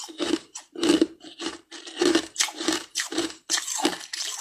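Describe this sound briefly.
A chunk of ice being bitten and crunched between the teeth, close to the microphone.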